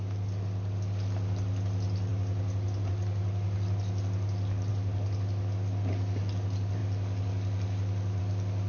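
Battered okra pakoras deep-frying in hot oil in a steel karahi: a steady sizzling hiss of bubbling oil, full of small crackles and pops. A steady low hum runs underneath.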